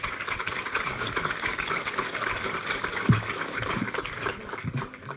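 Audience applauding, the clapping dying away near the end.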